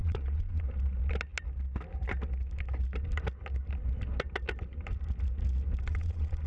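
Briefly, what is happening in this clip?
Wind buffeting a GoPro's microphone over a mountain bike ride on a dirt trail, with tyre noise and frequent rattles and knocks from the bike over bumps.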